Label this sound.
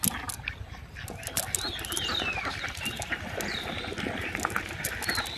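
bird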